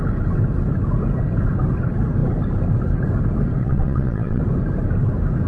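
Steady, muffled low rumble of underwater ambience.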